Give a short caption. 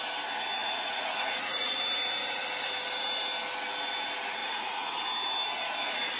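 Revlon One-Step Hair Dryer and Volumizer, a hot-air brush, running continuously: a rush of blown air with a steady motor whine.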